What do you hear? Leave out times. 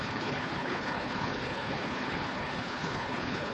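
Ducati Multistrada V2S's 937 cc L-twin engine running steadily under way, over a steady rush of wind noise.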